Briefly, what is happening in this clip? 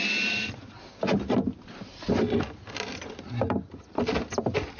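Cordless drill running in short bursts as screws are driven out of old wooden deck boards, one run spinning up in pitch.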